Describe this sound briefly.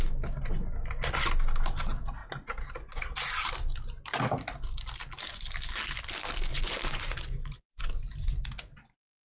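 Trading card pack being opened and the cards handled: quick clicks and taps of cards.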